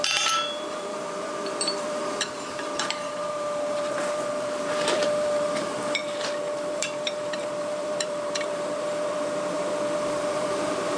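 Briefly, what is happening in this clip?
Hand hammer striking red-hot wrought iron on an anvil while forge-welding a cleft joint: scattered single blows.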